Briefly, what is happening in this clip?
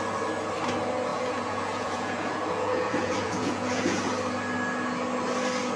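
Plastic bottle blow moulding machine running with a steady motor hum, with a few short hisses.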